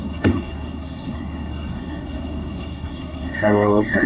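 A single sharp knock of handling noise about half a second in, over a faint steady hum. A man's voice starts with a held sound near the end.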